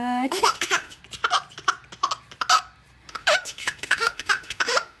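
A small child laughing in quick, choppy bursts after a held vocal note at the start, with a short pause about three seconds in.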